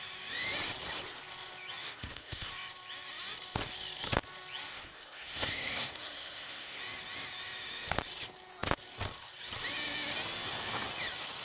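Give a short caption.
Xray XB2 2024 2WD RC buggy with a 13.5-turn stock brushless motor, heard from onboard: the motor and drivetrain whine rising in pitch with each burst of throttle and dropping off again, over and over.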